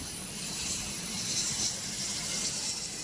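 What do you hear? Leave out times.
Boeing 787-8 Dreamliner's turbofan engines running as the airliner rolls along the runway.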